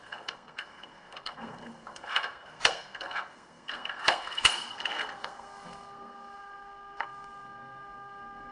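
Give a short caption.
Motorcycle ignition key and its tags rattling and clicking as they are handled in the switch.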